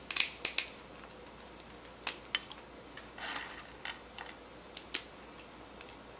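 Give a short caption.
Dried vanilla beans snapped into pieces by hand and dropped into a glass jar: irregular sharp little snaps and clicks, a dozen or so.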